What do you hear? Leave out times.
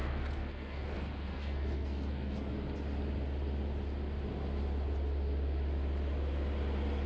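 A loud, steady low mechanical drone, engine-like, with a few faint steady tones above it.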